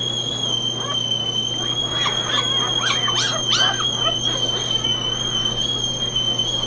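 Newborn Portuguese water dog puppies give a few short, high squeaks around the middle, over the steady high whistle of a kettle.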